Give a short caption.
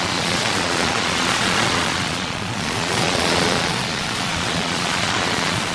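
Small sea waves breaking and washing up a sand-and-pebble beach.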